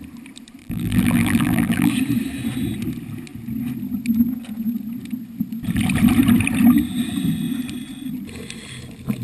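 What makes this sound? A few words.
diver's bubbles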